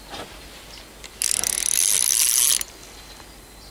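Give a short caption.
Spinning reel on a light feeder rod ratcheting as its drag gives line to a hooked fish making a run.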